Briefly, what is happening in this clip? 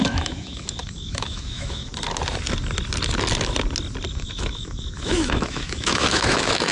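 A zip-top plastic bag of oatmeal, crushed pineapple and horse sweet feed squeezed and kneaded by hand.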